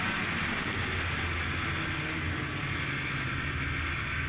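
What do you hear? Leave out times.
Snowmobile engine revving up as the sled accelerates.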